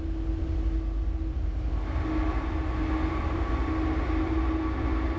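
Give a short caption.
Inside the cab of a Class 189 (Siemens ES64F4) electric locomotive running along the line: a steady low rumble with a constant electric hum.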